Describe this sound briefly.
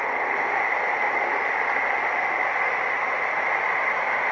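H0 scale model train running along the track, heard from a camera riding on it: a steady whirring hiss with no rail-joint clicks.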